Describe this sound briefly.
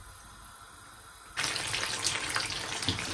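Spring rolls deep-frying in a pan of hot oil, a steady sizzle and bubbling.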